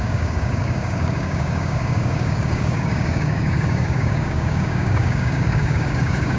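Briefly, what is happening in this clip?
A fire engine's diesel engine running steadily at idle.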